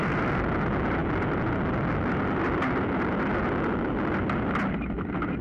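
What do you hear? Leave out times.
Small motor and propeller of a Mosquito NRG powered hang-glider harness running steadily, mixed with wind rush.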